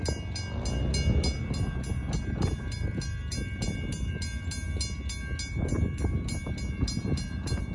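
Railroad grade-crossing bell dinging in a rapid, even rhythm, the crossing signals warning of an approaching train, over a heavy low rumble of wind buffeting the microphone.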